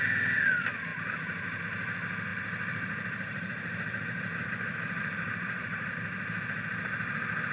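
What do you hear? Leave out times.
Honda Africa Twin motorcycle's parallel-twin engine running under way.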